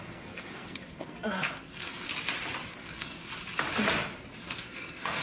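Bead chain of a heavy roller shade rattling as it is hauled down hand over hand in several pulls, with strained breaths of effort between.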